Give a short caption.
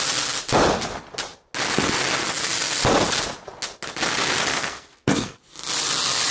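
Aerial fireworks shells bursting into crackling stars.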